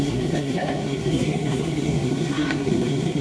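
Steady cabin noise of an easyJet jet airliner in flight: the engines and airflow past the fuselage as a loud, even, low rumble.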